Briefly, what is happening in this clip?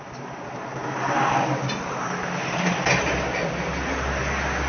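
A few light metallic clicks from hand tools working the spokes of a bicycle wheel in a truing stand.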